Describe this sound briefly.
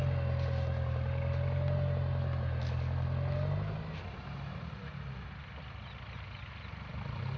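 Deutz-Fahr tractor's diesel engine running steadily under load while pulling a tine cultivator, with a wavering high whine above the engine note.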